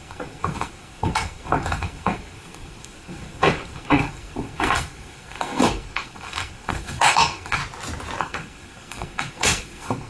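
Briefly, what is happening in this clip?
Scattered, irregular clicks, taps and short scrapes of a screwdriver prying at the plastic and metal casing of an Acer all-in-one PC, working the clipped-in metal trim strip loose.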